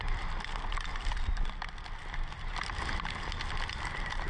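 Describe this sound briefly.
Wet-road hiss from tyres rolling over rain-soaked pavement, with rain ticking sharply and irregularly on the camera and a low wind rumble underneath.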